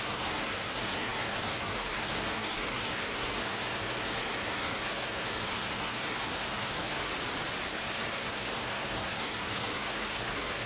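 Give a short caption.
Loud, steady hiss of static, even from low to high, with nothing else in it: the noise of an audio feed carrying no program.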